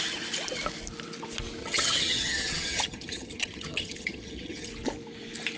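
Water lapping and dripping at a small boat's hull, with a low steady hum underneath. Sharp ticks come a couple of times, and a brief hiss starts about one and a half seconds in.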